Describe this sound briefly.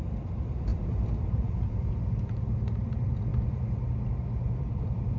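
Heavy truck's diesel engine and tyre noise heard inside the cab while driving, a steady low rumble.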